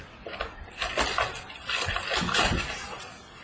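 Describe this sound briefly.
Baseball card packaging being opened and handled: irregular crinkling, tearing and sharp clicks of wrapper and cards.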